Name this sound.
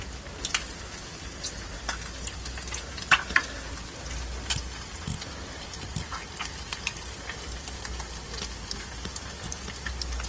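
frying pan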